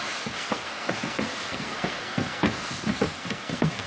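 Footsteps climbing wooden stairs: uneven hollow thuds of feet on the boards, roughly two a second, with the loudest near the end, over a steady outdoor hiss.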